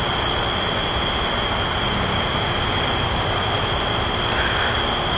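Steady night insect chorus: a continuous high trill that holds one pitch without a break, over faint background hiss.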